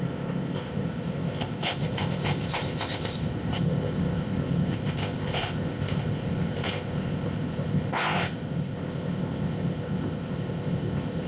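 Chef's knife slicing through a hand-held head of cabbage: a run of short, crisp crunches, with one louder, sharper noise about seven and a half seconds in, over a steady low hum.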